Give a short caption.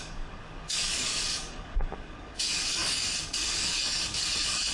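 Tuba TR300 HVLP gravity-feed spray gun spraying base coat onto a car bumper cover, a steady hiss of atomising air.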